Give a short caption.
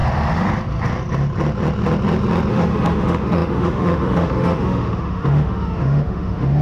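Scania V8 truck engines running loudly at close range and being revved repeatedly, the exhaust note pulsing and swelling.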